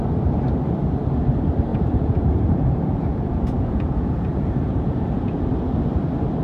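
Steady low rumble of a large cruise ship under way, heard across the water.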